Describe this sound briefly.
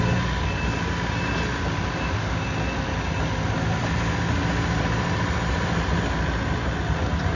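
Heavy road-paving machines (pneumatic-tyre roller, asphalt paver, tandem roller) running steadily.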